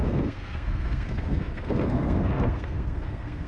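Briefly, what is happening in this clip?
Wind buffeting the microphone, a heavy low rumble.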